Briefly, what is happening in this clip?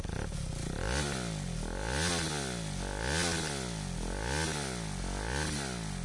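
KTM Duke 390's single-cylinder engine running through an Akrapovic slip-on muffler held on by hand.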